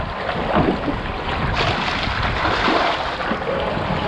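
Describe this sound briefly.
Juvenile black marlin thrashing and splashing at the surface beside the boat, a few irregular splashes over a steady rush of water and wind.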